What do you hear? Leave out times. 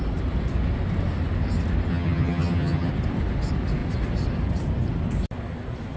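Outdoor city ambience: a steady low rumble of road traffic, with footsteps on paving and faint voices of passers-by.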